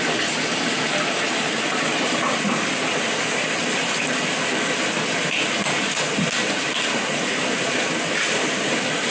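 A few sharp clicking taps about halfway in, around six over three seconds, from a knife working an eel on a wooden chopping board. A steady hiss runs underneath.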